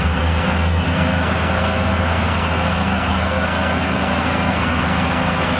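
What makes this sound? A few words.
truck engine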